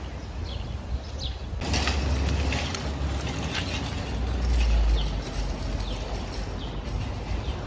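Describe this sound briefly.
Outdoor street ambience: small birds chirping repeatedly in short falling notes.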